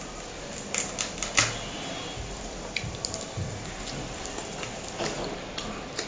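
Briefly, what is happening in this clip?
A person eating rice by hand from a plate: scattered soft clicks and smacks of fingers working the food and of chewing.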